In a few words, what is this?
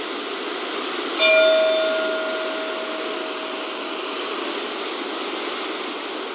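church bell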